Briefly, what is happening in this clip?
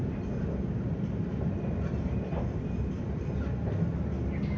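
Dubai Tram car running, heard from inside the passenger cabin: a steady rumble of wheels on rail under a low, even hum, with a few faint squeaks and clicks.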